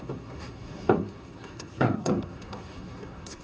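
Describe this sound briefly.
A steel pedal bracket being handled against the car's firewall while a mounting bolt is fitted: a few separate metal clunks and rubs.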